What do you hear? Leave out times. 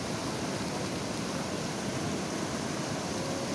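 Rushing whitewater river rapids: a steady, full roar of water over rocks.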